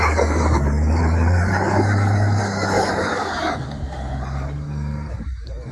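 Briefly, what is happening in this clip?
Tata Tiago hatchback's three-cylinder engine revving hard under load as it climbs a steep dirt slope. The pitch rises and falls in surges.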